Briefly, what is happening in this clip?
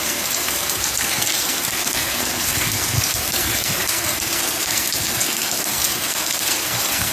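Steady rain falling on a pond and the plants around it, a dense patter of drops on the water.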